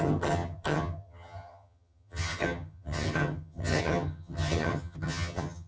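Hand hammer striking again and again to break loose the rear brake caliper's 18 mm bolts, which are seized with factory Loctite. Three quick blows, a short pause, then an even run of blows about three a second, each with a brief metallic ring.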